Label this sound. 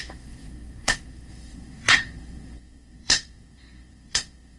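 clicks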